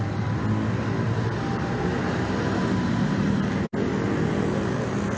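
Busy city road traffic: cars and motorbikes running along the street in a steady mix. The sound cuts out for an instant about four seconds in.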